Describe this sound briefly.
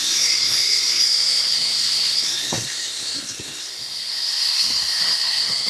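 Angle grinder running at high speed with its abrasive wheel against a rusty steel ripping tine, stripping the rust.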